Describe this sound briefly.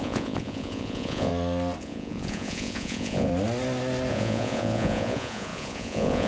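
Fire hose spraying water onto charred wooden shed walls and debris, a steady hissing rush.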